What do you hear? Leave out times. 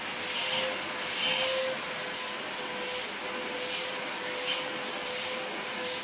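Canister vacuum cleaner running steadily with a high whine and rush of air, its hose nozzle being run over a dog's short coat. The level swells briefly a couple of times as the nozzle moves.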